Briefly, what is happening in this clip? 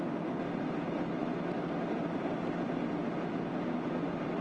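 Steady cabin noise inside a Boeing 737-800 on its descent: the hum of its CFM56-7B engines and the rush of air past the fuselage.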